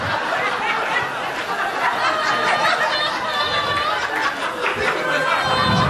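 Audience in a comedy club laughing and chuckling for several seconds after a punchline.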